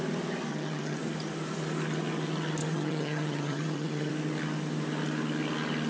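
A boat engine running at low, steady revs, its hum shifting slightly in pitch about one and a half seconds in.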